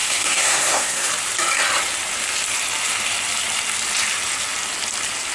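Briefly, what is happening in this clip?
Chicken pieces in a thick spiced bhuna gravy sizzling steadily in a frying pan, with a spatula stirring and scraping through them now and then. The sizzle comes from a little water just added to the frying masala.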